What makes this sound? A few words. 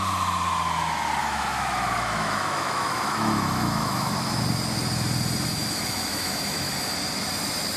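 truck engine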